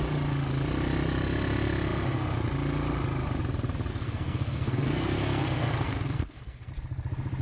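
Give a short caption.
ATV (quad bike) engine running under way, heard from on board, its pitch rising and falling with the throttle.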